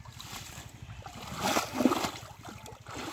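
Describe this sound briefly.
Hands groping in shallow muddy water and pulling up clumps of water hyacinth, with irregular sloshing and splashing.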